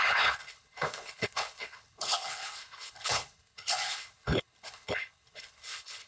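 Kitchen handling noises: scattered knocks and clatters of dishes, pans and utensils being moved on the counter and stove. The loudest comes just after the start, and another sharp knock about three seconds in.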